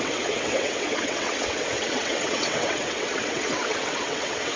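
A creek running: a steady, even rushing of flowing water.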